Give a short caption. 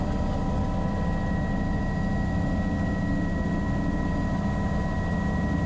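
Helicopter rotor and engine running steadily in flight, heard from inside the doors-off cabin.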